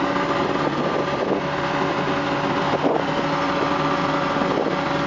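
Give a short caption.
Caterpillar 345CL excavator's diesel engine running steadily under hydraulic load, with occasional metal clanks from the bucket and machine.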